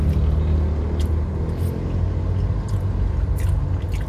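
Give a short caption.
Close-up chewing and mouth sounds of a man eating soft siomay fish dumplings and batagor in peanut sauce, with frequent small clicks of a metal fork against a glass plate. A low steady car-cabin rumble lies under it all.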